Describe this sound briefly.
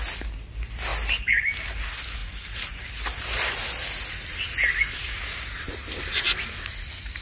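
A bird giving a quick series of short, high chirps, over wind rumble on the microphone and the rustle of cloth and dry grass.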